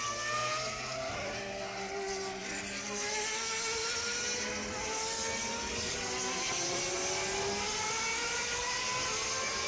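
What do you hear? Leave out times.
Open-wheel formula race cars accelerating past on track, their engines running loud at high revs. The pitch repeatedly climbs and drops back at each upshift, with several cars overlapping.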